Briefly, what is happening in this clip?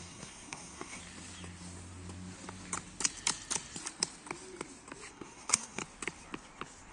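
A toddler's small boots stepping and trotting on wet asphalt, a few steps early on.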